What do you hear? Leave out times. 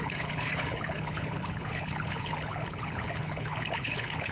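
Muddy water running and trickling steadily through a small channel cut in an earth bank.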